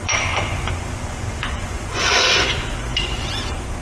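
Metal parts of a Marzocchi 48mm motorcycle fork clicking and tapping as the fork leg is handled, with a few sharp clicks that ring briefly and a short rushing noise in the middle.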